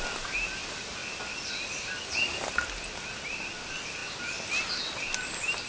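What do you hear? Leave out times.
Outdoor wildlife ambience.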